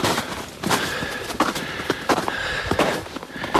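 Footsteps crunching in snow at a walking pace, boots fitted with Yaktrax traction cleats, each step a short crunch roughly every two-thirds of a second.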